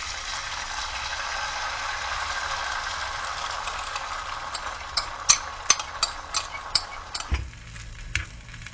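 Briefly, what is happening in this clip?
Beaten egg sizzling as it is poured into a hot oiled nonstick frying pan, to fry a thin egg-sheet garnish.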